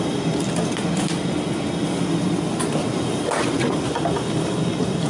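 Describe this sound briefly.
Laboratory room tone: a steady low hum under scattered light clicks and taps of bench work.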